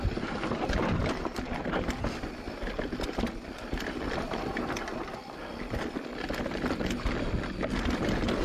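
Giant Trance 27.5 full-suspension mountain bike riding down a rough dirt-and-rock trail. The tyres rush over the ground, and the bike knocks and rattles often as it hits rocks and roots.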